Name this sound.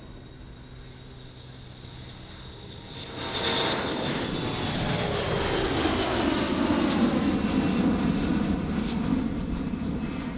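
jet airliner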